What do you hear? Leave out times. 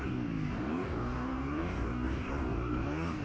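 Motorcycle engines revving up and down over and over, as when riding through gears.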